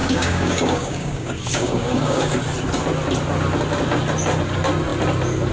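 Homemade four-wheel-drive remote-control lawn mower driving over rough dirt: steady hum of its 12-volt electric motors, with scattered knocks and rattles from the chassis.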